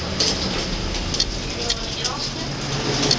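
Low steady hum of a Schindler elevator heard from inside the cab, with a sharp click near the end.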